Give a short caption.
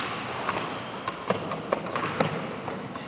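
Basketballs bouncing on a hardwood gym floor: irregular dribbles and thuds that echo in the large hall, with a couple of short high sneaker squeaks.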